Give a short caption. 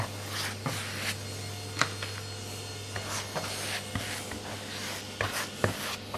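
A glue brush scrubbing over a wooden panel, spreading glue for veneering, with scattered light clicks and knocks of handling.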